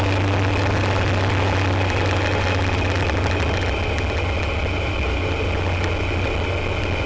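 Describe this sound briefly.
Rotax 912 ULS flat-four engine and propeller of an Aeroprakt A22LS Foxbat ultralight droning steadily in flight, heard from inside the cockpit.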